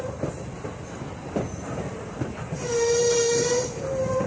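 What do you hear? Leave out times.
Train passenger car rolling along the track: a steady rumble with irregular clicks of the wheels over rail joints.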